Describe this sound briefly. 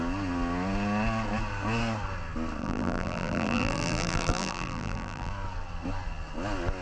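KTM 150 two-stroke dirt bike engine being ridden hard, revving up and falling back over and over.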